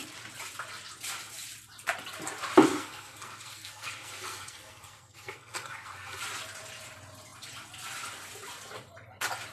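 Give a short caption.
Laundry being rubbed and sloshed by hand in a washing machine tub of water: irregular swishing and splashing.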